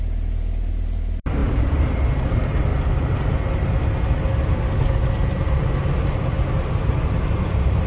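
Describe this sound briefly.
Subaru BRZ's flat-four engine cold started at the exhaust.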